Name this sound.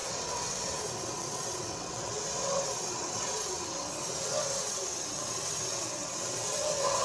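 traffic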